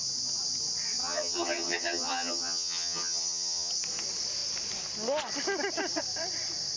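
A steady, high-pitched chorus of insects buzzing, with people's voices over it twice, about one and a half seconds in and again past the middle.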